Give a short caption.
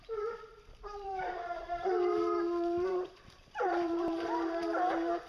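Briquet scent hounds giving tongue on a wild boar's trail: a run of long, drawn-out bays from more than one dog, overlapping.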